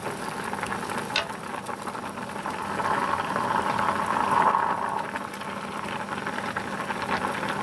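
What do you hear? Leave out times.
Milk-and-onion cream sauce bubbling and sizzling in a cast iron skillet as pasta water is poured in and stirred with a wooden spoon.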